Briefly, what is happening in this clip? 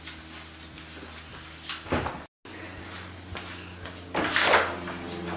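A panelled interior door being handled and opened.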